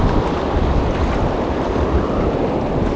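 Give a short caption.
Ocean waves crashing along the beach in strong wind, with wind buffeting the microphone: a steady rush of surf over a gusty low rumble.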